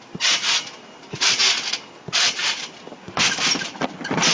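Bouncing on a trampoline: a short rushing noise about once a second with each bounce.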